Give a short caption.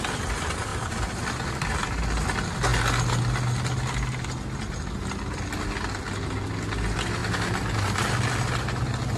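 A motor or engine running steadily with a low hum.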